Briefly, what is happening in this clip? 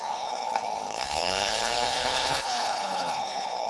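Stihl 070 two-stroke chainsaw ripping lengthwise through a log to cut boards.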